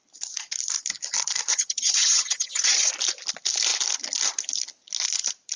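A foil trading-card pack being torn open by hand, its wrapper crinkling and crackling in a dense run with short pauses.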